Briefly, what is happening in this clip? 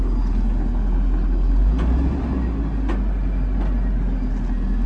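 U-Haul box truck's engine idling steadily.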